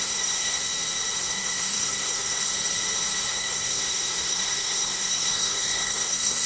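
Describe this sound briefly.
Logik front-loading washing machine on its final high-speed spin: a steady, noisy high-pitched whine over a rushing hum from the spinning drum and motor.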